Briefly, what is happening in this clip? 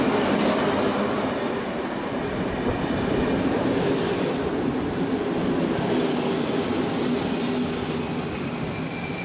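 PKP Intercity EU07 electric locomotive and its passenger coaches rolling past on the station track with a steady rumble of wheels.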